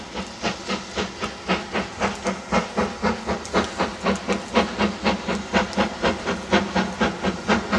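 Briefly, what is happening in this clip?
BR Caprotti Standard Five 4-6-0 steam locomotive 73129 working a train, its exhaust beating evenly over a steady steam hiss.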